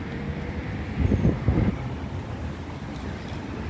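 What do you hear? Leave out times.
City street traffic: a steady hum of passing cars and other vehicles.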